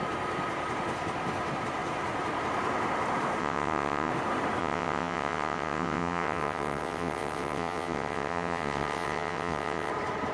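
Diesel locomotives with EMD engines idling at a standstill: a steady engine drone with a constant hum of several tones.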